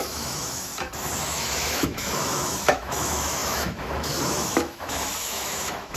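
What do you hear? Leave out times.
Carpet-cleaning extraction wand spraying and sucking across carpet, a continuous hiss.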